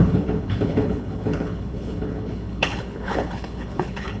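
Metal spoon knocking and scraping against a metal pot while chicken pieces are scooped out: a few separate clinks, with a loud knock at the very start and a sharp one nearly three seconds in.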